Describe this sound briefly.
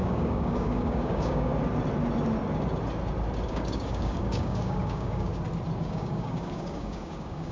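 Steady low rumble of a 2017 Prevost X3-45 motorcoach on the move, its rear-mounted Volvo D13 diesel and tyre noise heard inside the coach's rear living area.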